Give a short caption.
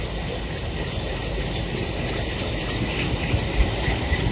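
Freight train's hopper wagons rolling past on the track with a steady rumble.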